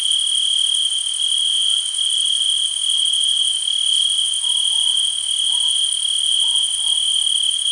Marsannay-la-Côte, France - NATURE PRAIRIE Insects BG, Locusts, Crickets, Distant Dog Barking, France, LOOP
Marsannay-la-Côte, FRANCE
Combe de Pévenelle
REC: Sony PCM-D100 ORTF